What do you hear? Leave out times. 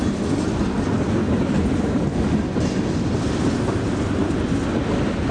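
Mixed freight train cars rolling past close by: a steady rumble and clatter of steel wheels on the rails.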